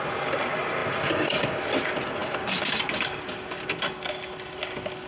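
Irregular clicks and knocks of hard parts being handled, the loudest about one and two and a half seconds in.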